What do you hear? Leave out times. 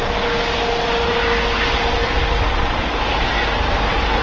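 Airbus H135 P3 helicopter flying overhead as it climbs away after take-off. Its twin Pratt & Whitney PW206B3 turboshaft engines and main rotor run steadily, giving a steady turbine whine over a low rotor rumble.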